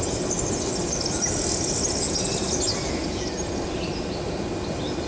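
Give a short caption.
Outdoor ambience.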